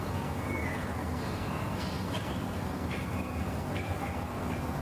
Les Jardins de Carthage - Sidi Daoud, Tunis, Tunisie - Morning birds
birds, dog, rooster
Tunisia